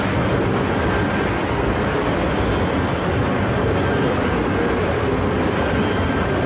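Steady machinery noise of a car-body production hall, a dense, even rumble with a faint steady high whine over it.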